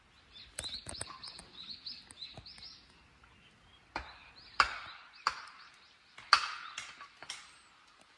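A bird singing a run of high, repeated arched notes, followed a few seconds later by several sharp, loud clicks or knocks.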